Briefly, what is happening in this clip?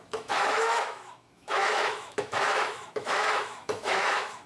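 Handheld immersion blender pureeing chunky tomato salsa in a bowl.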